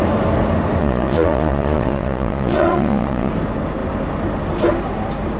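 Semi truck cab noise while creeping in traffic: a steady low engine and road hum heard inside the cab, with three brief clicks spread through it.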